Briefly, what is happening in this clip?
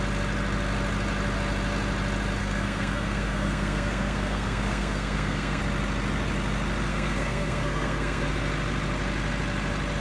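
A 10 kW diesel generator set running steadily under load from a load bank, its soundproof canopy doors open. It keeps an even engine note with no change in speed or level.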